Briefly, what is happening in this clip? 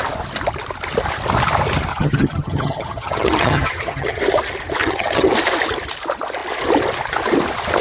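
Shallow water splashing and sloshing as hands grope in the mud and grab at fish, in irregular splashes.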